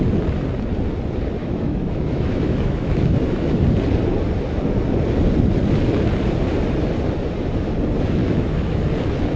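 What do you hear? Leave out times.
Wind rushing over a goggle-strap-mounted action camera's microphone while skiing downhill, mixed with skis hissing and scraping on groomed snow.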